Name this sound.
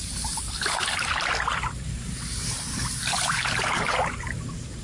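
water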